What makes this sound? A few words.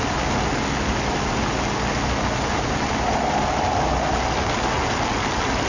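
falling water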